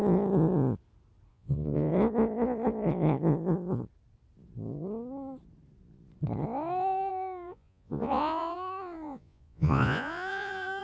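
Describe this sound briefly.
Domestic cat meowing.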